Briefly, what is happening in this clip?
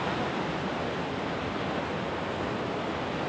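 Rough winter Sea of Japan surf breaking over a rocky shore.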